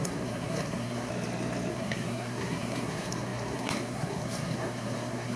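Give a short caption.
Reef aquarium's circulating water trickling and pouring over a steady low equipment hum.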